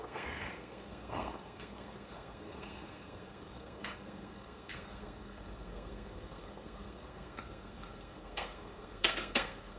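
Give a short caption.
Cookware clattering: a pot lid and a spoon clinking against pans while food is stirred.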